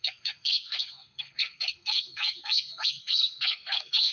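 Infant macaque crying, a fast run of short shrill screeches, about four a second, that starts suddenly and keeps going.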